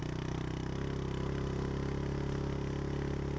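Quad bike engine running steadily under load as it tows a kneeboarder through the snow on a rope.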